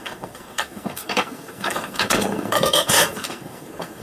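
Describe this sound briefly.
Clicks, taps and knocks of a screwdriver and hands working the plastic housing covers off a Kenmore Ultra Stitch 12 sewing machine.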